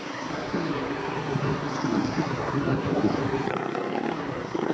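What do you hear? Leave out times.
Motorcycle engines running as the bikes ride across the level crossing over the rails.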